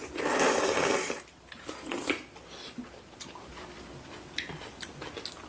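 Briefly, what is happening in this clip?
Close-up eating sounds: wet chewing and mouth clicks in a quick, uneven patter.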